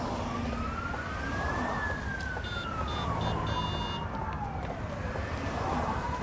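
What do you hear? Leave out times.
A siren wails with a slow rise and fall in pitch.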